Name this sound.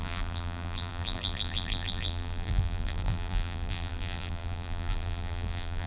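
bird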